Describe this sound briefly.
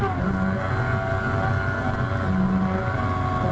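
Kawasaki Ninja 636's inline-four engine running under way.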